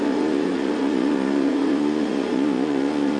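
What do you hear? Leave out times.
Boat outboard motor running steadily at constant speed: an even drone whose pitch does not change.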